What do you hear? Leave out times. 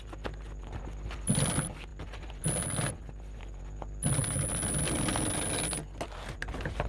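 Primex high-speed single-needle industrial sewing machine stitching bag fabric in about eight short bursts, each a fast rattle with a high whine over it.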